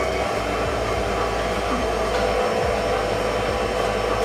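Electric stand mixer running steadily at one speed, its wire whisk beating mashed potatoes in a steel bowl: a constant motor hum with a steady whine.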